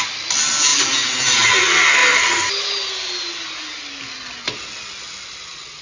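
Handheld power grinder grinding a metal conduit lock nut, then released about two and a half seconds in, its disc spinning down with a falling whine that fades away. A single sharp click near the end.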